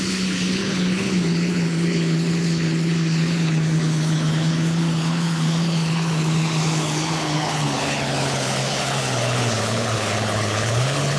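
Super Farm class pulling tractor's diesel engine at full throttle, pulling the weight sled: one loud, steady drone whose pitch sags lower about nine and a half seconds in as the load builds, then climbs back up near the end, with a high whistle sliding downward over it.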